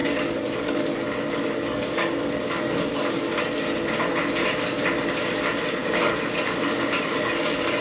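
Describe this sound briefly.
SEM Model 2-SSD solid-state disintegrator running with a steady motor hum while its cutting chamber crunches and rattles through memory modules and circuit boards fed in by hand.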